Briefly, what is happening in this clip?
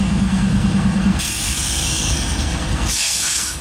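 Stationary Norfolk Southern diesel locomotive running with a strong steady hum.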